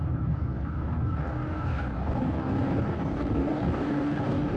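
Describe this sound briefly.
Car running at speed on a race track, heard through a bumper-mounted camera: a steady roar of wind and tyre noise over the engine.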